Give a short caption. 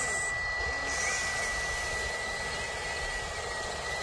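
Radio-controlled model trucks and excavator running: a steady low engine-like rumble with a thin, slightly wavering high whine over it.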